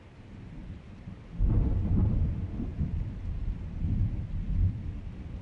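Heavy rain hissing steadily; about one and a half seconds in, a sudden deep thunderclap breaks and rolls on with several swells for some three seconds before easing off.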